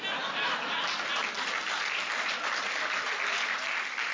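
Audience applauding, a dense patter of many hands clapping that swells early and holds steady.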